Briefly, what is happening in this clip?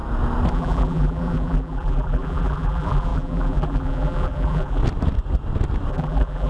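Porsche 997 911 Carrera S's 3.8-litre flat-six engine pulling at speed, heard from inside the cabin over steady road and wind noise, its note rising and dropping back several times.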